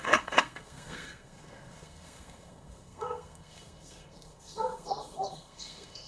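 A dog barks once about three seconds in, then three or four times in quick succession a little later, while small birds chirp. A short burst of laughter comes right at the start.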